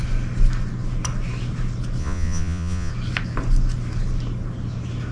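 A few light clicks and knocks of hard plastic being handled as a KISS Sidewinder rebreather's DSV mouthpiece is turned over in the hands, over a steady low hum.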